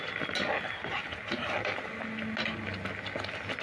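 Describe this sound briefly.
A perforated steel ladle stirring thick, bubbling rajma curry in a metal pot.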